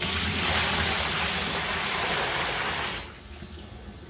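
Water drained from a water heater poured out of a bucket into a plastic utility sink, splashing and rushing for about three seconds before it stops.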